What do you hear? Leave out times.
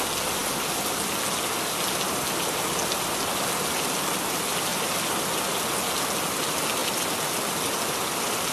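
Steady rain hitting a truck's windshield and cab, heard as an even hiss scattered with faint drop ticks.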